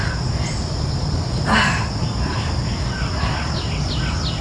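Outdoor background ambience: a steady high insect drone with faint bird chirps over a constant low rumble, and one brief soft noise about two seconds in.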